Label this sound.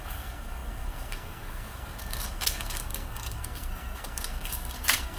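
foil wrapper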